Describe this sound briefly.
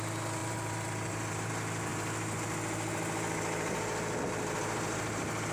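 An engine running steadily at constant speed aboard a fishing boat: a loud, unchanging low hum.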